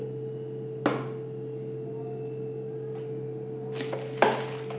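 Mustard oil being poured into a hot metal kadai, over a steady low hum. There is one sharp clink about a second in, and two brief hissing crackles around four seconds.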